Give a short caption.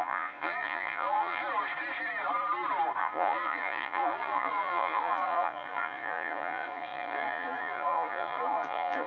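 Single-sideband voice traffic from an HR2510 ten-meter radio tuned to 27.385 MHz (CB channel 38): distant stations talking over the speaker, the words not clear enough to follow.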